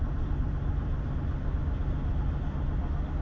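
Semi-truck's diesel engine running steadily while driving, a low even hum with road noise, heard from inside the cab.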